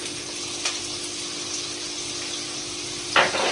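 Peppers and onions sizzling steadily in olive oil in a frying pan, with a brief clatter of kitchen utensils being rummaged near the end.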